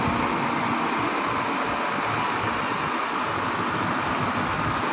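Diesel engine of a UD Trucks Quester tractor unit running at low speed as it pulls a loaded lowboy trailer slowly forward, under a steady hiss.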